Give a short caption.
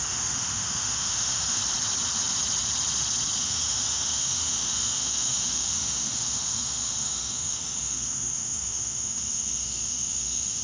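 A steady, high-pitched chorus of insects that runs without a break, with a low rumble underneath.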